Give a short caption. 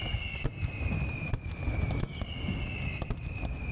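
Aerial fireworks display.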